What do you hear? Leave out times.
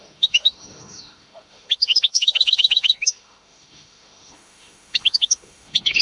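A small caged songbird singing: scattered high chirps.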